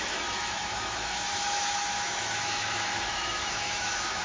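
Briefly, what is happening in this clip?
Sawmill machinery running: a steady whirring hiss with several held tones, starting abruptly.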